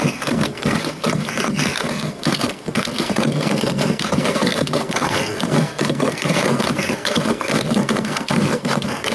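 The bottom of a black cup pounding wet chile salsa in a plastic tub: rapid, irregular tapping, several knocks a second.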